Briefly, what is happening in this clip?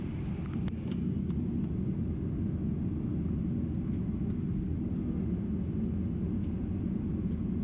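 Steady low rumble in the cabin of a Boeing 737-800 taxiing after landing, its CFM56 engines at idle, with a few faint clicks now and then.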